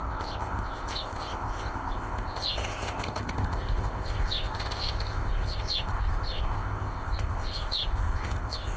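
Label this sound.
bird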